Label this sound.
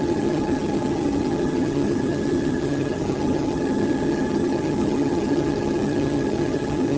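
jet engine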